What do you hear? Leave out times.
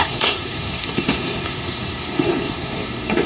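Close mouth sounds of a person eating soft gingerbread.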